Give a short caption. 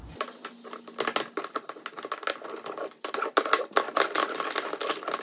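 Rapid clattering and rubbing of stiff plastic tubing being handled and fed through a hole in a plastic tank lid.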